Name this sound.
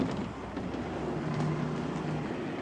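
traffic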